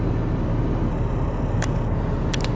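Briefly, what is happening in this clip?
Car engine idling, heard from inside the stopped car's cabin as a steady low hum.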